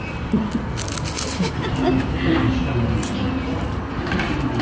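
Soft crackles and clicks of flaky, crisp pastry being torn and eaten, over low background voices.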